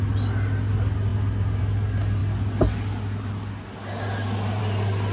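Steady low machine hum from running equipment, with a single sharp click about two and a half seconds in and a brief drop in level a second later.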